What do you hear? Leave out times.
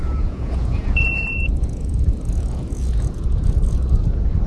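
Steady low rumble of wind on the microphone on open water.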